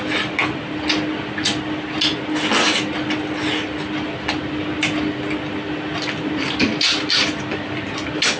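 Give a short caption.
A person eating curry and rice with his fingers: scattered small wet clicks and smacks from the food and the mouth.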